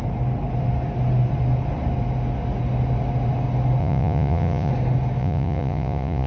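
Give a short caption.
Inside an SRT Red Line electric commuter train (Hitachi AT100 multiple unit) running at speed on elevated track: a steady low rumble with a constant higher hum over it.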